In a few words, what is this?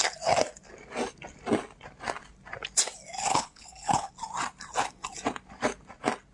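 ice eating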